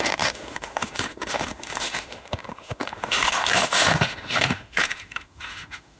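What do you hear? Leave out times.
Cable packaging being opened by hand: cardboard and clear plastic rustling and crinkling, with scattered clicks and handling knocks.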